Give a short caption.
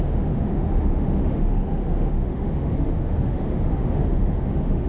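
Heavy earthmoving machinery running: a steady, unbroken low engine rumble.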